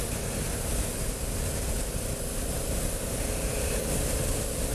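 Wind rushing and buffeting over the camera microphone of a motorcycle riding at road speed. Under it is the steady drone of the Honda Africa Twin's engine.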